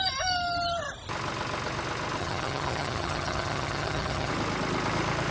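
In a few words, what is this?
flour mill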